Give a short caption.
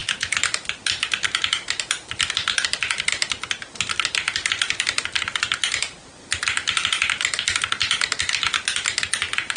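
Continuous typing on a mechanical keyboard.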